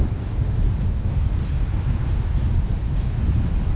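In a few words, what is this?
subway train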